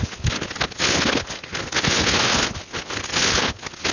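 Newspaper being crumpled and stuffed into a cardboard box as packing padding, in irregular rustling bursts.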